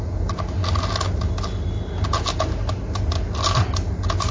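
Sengso Crazy Megaminx plastic puzzle being turned by hand: quick clicks and clacks as its faces are twisted and snap into place, coming in irregular bunches.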